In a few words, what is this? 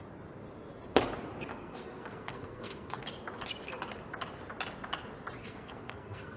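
table tennis ball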